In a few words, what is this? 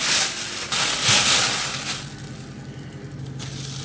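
knife chopping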